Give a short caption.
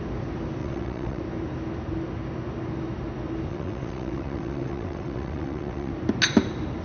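Steady machine hum with a low held tone.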